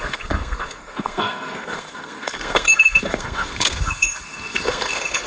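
A hunting dog moving close by through dry twigs and leaf litter, with crunching footsteps on the forest floor and a sharp snap about three and a half seconds in.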